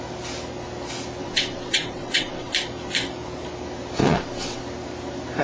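A hand-held lighter being flicked again and again, five quick sharp clicks about two and a half a second, with fainter ones before them. A louder, fuller short burst follows a little after four seconds, over a steady low hum.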